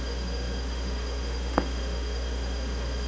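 Steady hum and hiss of the open Apollo 11 air-to-ground radio channel between transmissions, with a single short click about halfway through.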